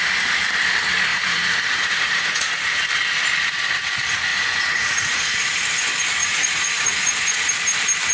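Motorised pirn-winding machine for handloom weaving running at full speed, with a steady high whine and a light regular ticking. A single sharp click comes about two seconds in, and a faster ticking, about four a second, joins about five seconds in.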